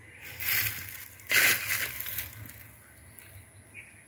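Crunching rustles of dry grass and weeds underfoot: two loud bursts, a short one about half a second in and a longer, louder one a second later.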